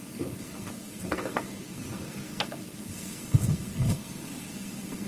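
Scattered soft taps, clicks and rustles of someone moving about and handling things at a lectern, with two dull thumps a little past halfway.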